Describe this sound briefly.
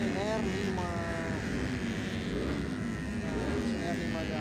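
Several small-capacity racing scooters, 113–150 cc, running hard around a track. Their engine pitch climbs again and again as they accelerate out of the corners, with several bikes overlapping.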